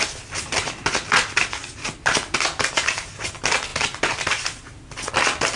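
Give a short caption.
A tarot deck being shuffled by hand: an irregular run of quick papery clicks and crackles.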